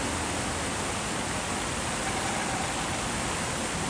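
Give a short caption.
Steady rush of turbulent water pouring over a salinity-control sluice gate and churning into white water.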